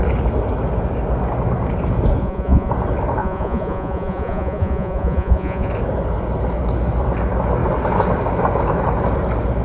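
Harbour ambience with the steady low drone of a boat engine running and no change in pitch.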